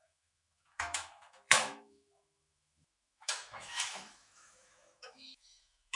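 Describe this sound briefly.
Oven door being opened and a metal tray carrying a cast meat grinder slid onto the oven's wire rack: a few short knocks and scrapes of metal on metal.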